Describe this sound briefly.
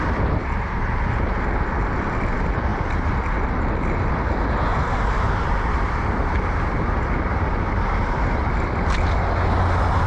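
Steady rolling road noise and muffled wind rush picked up by a bicycle-mounted microphone in a furry windshield while riding along a suburban street.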